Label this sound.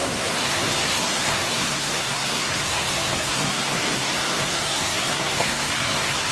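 ambient noise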